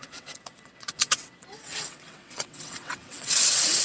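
A scatter of small clicks and light rattles inside a car, like keys or fittings being handled. Near the end a loud steady hiss starts abruptly.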